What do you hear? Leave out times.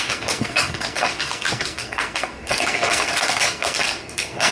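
Empty plastic bottle crackling and crunching in irregular bursts as a small dog bites and squeezes it.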